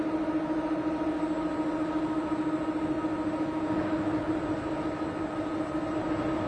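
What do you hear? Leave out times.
Steady mechanical hum of heavy forge-shop machinery: one strong held tone with fainter higher tones above it over a rumbling haze, unchanging throughout.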